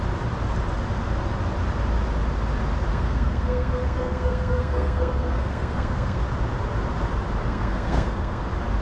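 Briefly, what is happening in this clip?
Steady rumble of road traffic, an even wash of passing cars and heavier vehicles with no single event standing out.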